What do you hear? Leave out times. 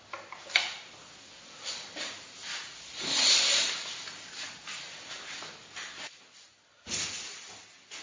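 Scattered handling noises at a workbench.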